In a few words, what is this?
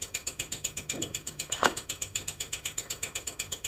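watch movement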